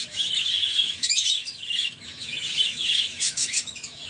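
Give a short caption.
A flock of small Australian parrots chirping and chattering continuously, with many high calls overlapping in waves.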